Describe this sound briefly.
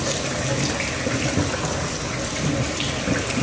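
Kitchen faucet running steadily into a stainless-steel sink, the water splashing as it rinses mud off a French bulldog.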